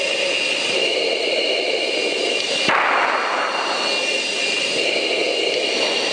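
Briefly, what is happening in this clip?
F-15C Eagle's twin jet engines heard from inside the cockpit: a steady high whine over a rushing noise.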